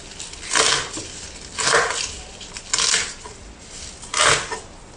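Chef's knife chopping celery on a wooden cutting board: four slow cuts about a second apart.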